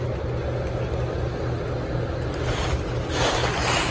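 Wind buffeting the microphone outdoors: a steady, uneven low rumble, with a stronger gust of rushing noise about three seconds in that lasts about a second.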